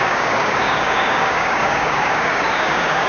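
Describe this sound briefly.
Audience applauding steadily, with cheering voices and a few short whistles.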